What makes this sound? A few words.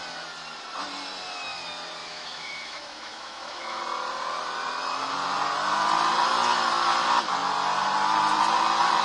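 race car engine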